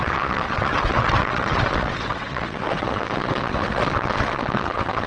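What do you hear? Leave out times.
Wind buffeting the phone's microphone while riding along a road: a rough, gusting rumble that swells and fades.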